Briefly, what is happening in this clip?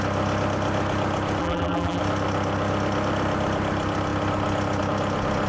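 A narrowboat's diesel engine running steadily at low cruising revs, an even, rhythmic chug.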